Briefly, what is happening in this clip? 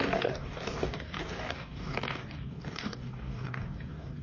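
Handmade reformed powder shapes being crushed and crumbled by hand: irregular soft crunches and dry powdery crackling as chunks break and loose powder is squeezed. It runs over a low steady hum.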